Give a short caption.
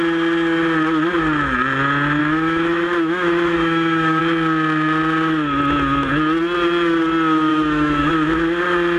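Small 115 cc single-cylinder racing motorcycle engine heard onboard at racing speed.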